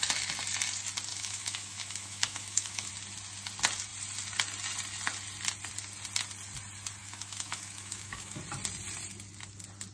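Oil sizzling and crackling under artichokes searing flower-side down in a hot nonstick frying pan, with the spatula scraping the pan as they are lifted out. The sizzle dies away near the end, once the pan is empty.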